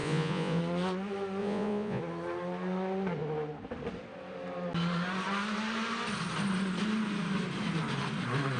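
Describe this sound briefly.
Rally car engines running hard through a tight bend, the pitch repeatedly rising under acceleration and dropping on each gear change and lift-off.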